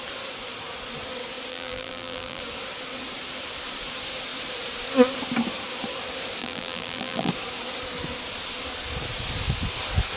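Honeybees buzzing as they fly around a just-closed top-bar hive, a steady hum with a brief louder buzz about four and a half seconds in.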